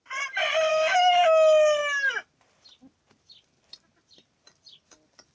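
A rooster crows once, a loud call of about two seconds that drops in pitch at the end, followed by faint quick taps of hens pecking garlic cloves from a metal pan.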